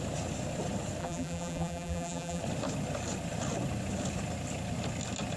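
A compact tractor's engine running steadily, with scattered light clicks and knocks from the load being shifted.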